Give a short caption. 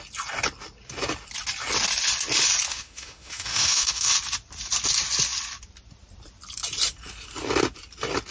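Sonic nugget ice being chewed, a steady rhythmic crunching, broken a few times by louder bursts of the plastic bag rustling and a plastic spoon scooping through the ice.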